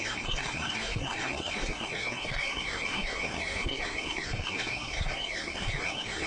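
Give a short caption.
Police car siren in fast yelp mode, a rapid, even run of rising-and-falling wails, heard from inside a pursuing cruiser.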